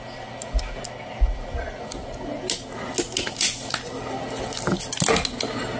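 Hand crimper for Anderson Powerpole contacts closing on a small metal contact over a 20-gauge wire: a few sharp clicks, then a louder crunch about four and a half seconds in as the contact is crimped down.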